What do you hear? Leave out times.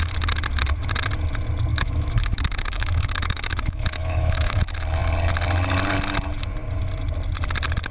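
Exhaust note of a MINI Cooper R56 through its John Cooper Works exhaust, taken close to the twin tailpipes while driving: a deep steady drone under heavy wind rush.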